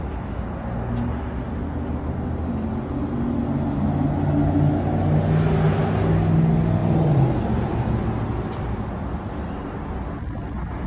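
A pickup truck drives past, its engine hum swelling to a peak midway and then fading, over a steady background of road traffic.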